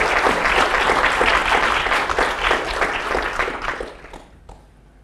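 Audience applauding at the end of a talk, the clapping dying away about four seconds in.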